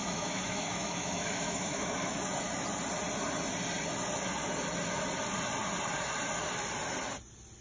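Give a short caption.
Power sprayer's cleaning wand blasting water over an engine's valley and wiring harness: a steady spraying hiss with a low hum underneath.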